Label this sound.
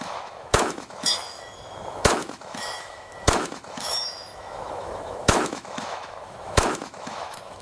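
gunshots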